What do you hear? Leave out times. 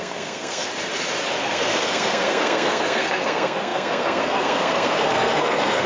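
Norfolk Southern freight train's lead locomotive, a GE Dash 9, sounding its multi-note air horn in long blasts with two brief breaks.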